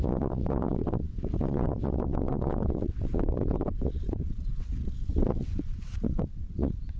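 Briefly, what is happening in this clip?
Wind buffeting the microphone: a loud, steady low rumble with brief dips.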